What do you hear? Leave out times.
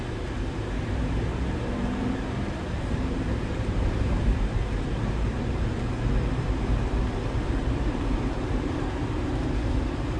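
In-cabin sound of a 2022 GMC Sierra AT4-X pickup on the road: its 6.2-litre V8 and tyres make a steady low rumble.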